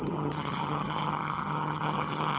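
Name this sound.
propeller aircraft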